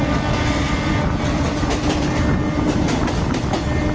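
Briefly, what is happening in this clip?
Electric multiple unit (EMU) local train's horn blaring almost without pause.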